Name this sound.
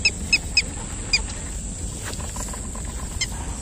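bird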